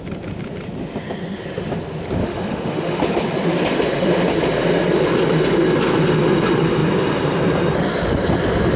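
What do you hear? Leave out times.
Fukui Railway electric train passing on single track, its wheels clicking over the rail joints.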